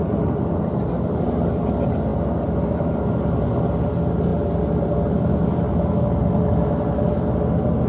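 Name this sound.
engine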